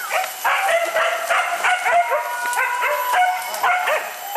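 A pack of hunting dogs yelping and baying, several dogs calling over one another without a break.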